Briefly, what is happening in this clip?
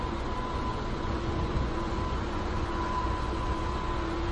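DAF CF460's Paccar 460 bhp Euro 6 six-cylinder diesel engine idling steadily, a low rumble with a constant whine over it.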